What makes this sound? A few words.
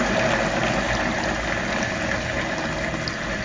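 washing machine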